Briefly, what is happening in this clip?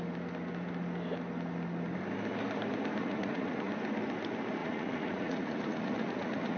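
Bobcat skid steer's diesel engine running, heard from inside the cab.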